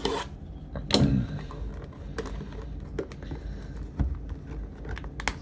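A utility knife slitting the plastic shrink wrap on a cardboard trading-card box: two quick, sharp scratchy strokes near the start, then light clicks and crinkling of the plastic film as the wrap is worked loose.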